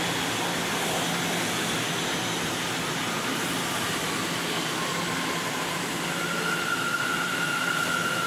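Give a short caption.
Kawasaki R211A subway train standing at the platform with its onboard equipment running: a steady low hum with faint high whines above it.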